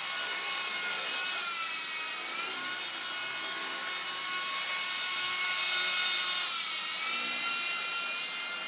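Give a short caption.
Double Horse 4-channel single-rotor RC helicopter in flight: a steady high electric-motor whine with rotor hiss.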